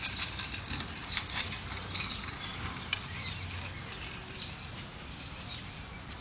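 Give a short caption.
Outdoor ambience: scattered light clicks and taps over a steady low rumble.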